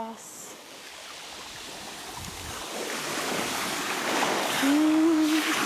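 Sea surf washing up a coarse, pebbly beach and around bare feet, the rush of water building steadily louder from about a second in. A short hum from a woman's voice comes near the end.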